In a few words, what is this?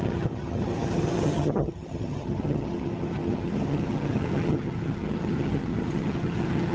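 diesel locomotive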